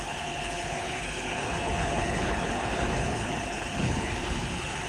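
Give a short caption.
Yokohama subway 3000A-type train standing at the platform with a steady electrical hum.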